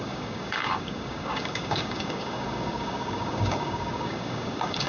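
Scattered light clicks and knocks of a test-lead clip and handheld multimeter being unhooked and lifted from the engine, with one duller thump midway and a faint steady high tone underneath.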